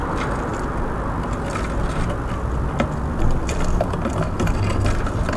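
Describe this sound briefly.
Great tit and Eurasian tree sparrows at a wooden feeder.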